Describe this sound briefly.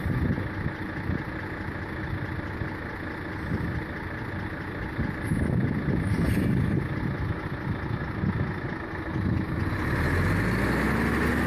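Mercedes-Benz Actros 3340 truck tractor's V6 diesel engine starting up and idling steadily.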